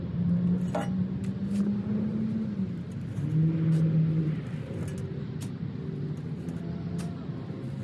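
Steel shovel scraping and scooping loose soil, with a sharp clink about half a second in and soil thrown into a metal wheelbarrow near the end, over the steady hum of a motor vehicle's engine.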